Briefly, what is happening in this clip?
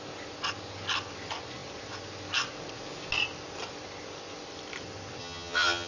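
A metal spoon stirring thin flour batter in a ceramic bowl, knocking and clinking against the bowl's side at irregular intervals.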